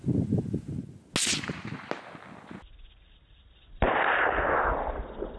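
A .308 Winchester rifle shot from a Remington 700 VLS bolt-action about a second in, a sharp crack followed by a smaller crack. About three and a half seconds in comes a louder, duller shot report with a long rolling tail.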